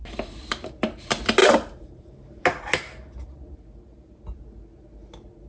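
A metal spoon and glass jar clinking and knocking against a glass mug and the tabletop while ginger syrup is scooped out. There is a quick cluster of clicks and knocks in the first two seconds, two sharp clinks about three seconds in, and then only faint ticks.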